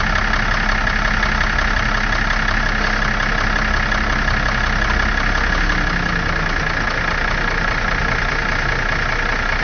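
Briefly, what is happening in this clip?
2004 BMW X5's engine idling steadily, running so that the automatic transmission's fluid level can be checked at the fill plug.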